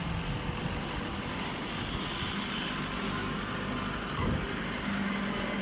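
Hydraulic hay baler press and its feed conveyor running with a steady mechanical hum. There is a single short knock about four and a half seconds in, and the low hum grows louder about five seconds in.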